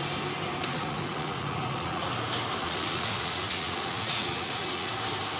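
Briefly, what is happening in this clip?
Steady engine idling, with a few light clicks over it.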